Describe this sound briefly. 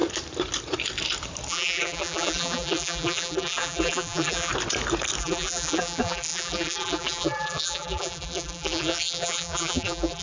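Close-miked eating of braised lamb leg: biting the meat, tearing it from the bone and chewing, with many short sharp clicks throughout.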